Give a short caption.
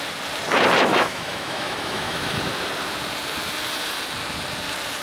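Steady rushing wind and tyre noise of a bicycle ride in city traffic.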